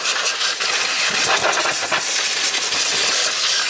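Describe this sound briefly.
Compressed-air blow gun hissing as it blasts dust out of the empty air filter housing.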